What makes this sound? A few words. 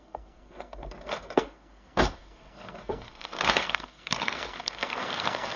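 pouring pellets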